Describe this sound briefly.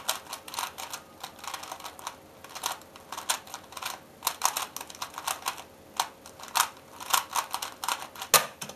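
A 3x3 Rubik's cube being turned very fast by hand: rapid, dense clicking and rattling of its plastic layers, coming in bursts.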